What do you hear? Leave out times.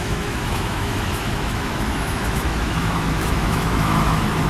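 Steady road traffic at a busy city intersection: cars and scooters passing.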